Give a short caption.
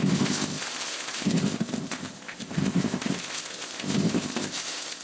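Heavy hail falling, a dense steady hiss of hailstones striking the ground and vehicles.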